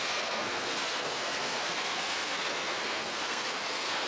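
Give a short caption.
Steady rush of sea water churning along the hull of a moving boat, with wind buffeting the microphone.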